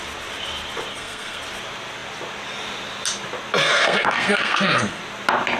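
Clattering and rattling of hard objects being handled on a workbench for just over a second, then two sharp clicks, over a steady background hum.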